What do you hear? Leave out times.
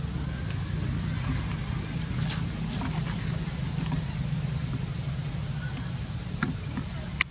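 Outdoor background noise: a steady low rumble with a thin, steady high tone over it and faint scattered ticks.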